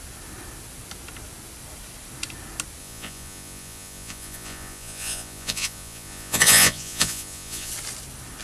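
Craft work on a cutting mat: a few light clicks and taps of tweezers and paper, then a brief loud rustle about six and a half seconds in, as the card is slid and handled.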